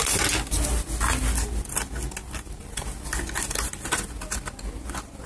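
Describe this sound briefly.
Scissors snipping thin card, with the card rustling and tapping as it is handled.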